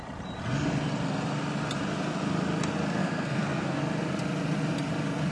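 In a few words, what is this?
boat motor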